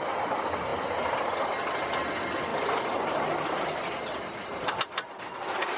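Expedition Everest roller coaster train rolling along its steel track, heard from the front seat: a steady rushing rumble, with a few sharp clicks about four and a half seconds in.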